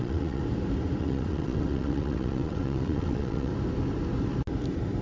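Steady low road rumble of a car driving at highway speed, heard from inside the cabin: tyre and engine noise. It drops out for a moment about four seconds in.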